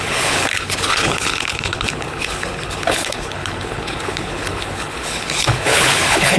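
Rustling and crackling of a camouflage uniform jacket as it is handled and adjusted, with a quick run of clicks and crinkles between about a half and two seconds in, and a longer rustle near the end.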